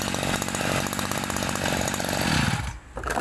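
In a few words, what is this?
brush cutter engine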